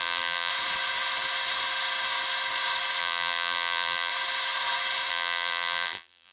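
Drill press spinning a maroon non-woven abrasive wheel, with an aluminium bracket held against it: a steady whine of several tones over a hiss, which cuts off suddenly about six seconds in.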